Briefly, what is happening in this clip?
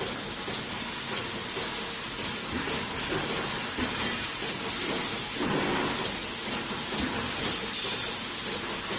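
Resistance spot welder joining steel wire basket joints.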